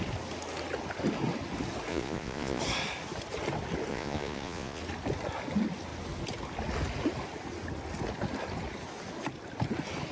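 River water rushing and lapping around a boat drifting down the current, with wind rumbling on the microphone.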